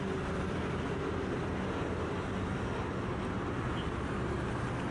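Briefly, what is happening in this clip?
Steady road traffic noise, with the engines of passing motor vehicles running.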